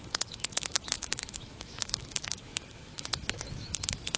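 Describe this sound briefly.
Dense, irregular crackling clicks, with short bird chirps here and there.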